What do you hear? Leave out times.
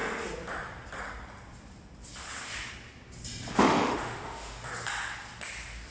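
Table tennis ball clicking off paddles and the table in a rally, sharp ticks at irregular spacing with a slight echo of a large hall.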